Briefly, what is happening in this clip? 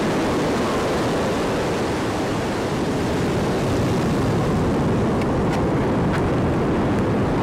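Loud, steady rushing noise of ocean surf, with wind buffeting the camcorder microphone.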